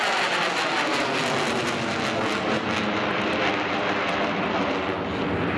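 Eurofighter Typhoon FGR4's twin Eurojet EJ200 turbofans running in afterburner, a loud, steady jet roar with tones sliding down in pitch as the fighter climbs away, the low rumble growing stronger near the end.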